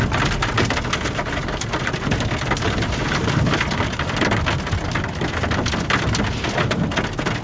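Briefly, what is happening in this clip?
Steady rain falling, with many separate drops tapping sharply close by.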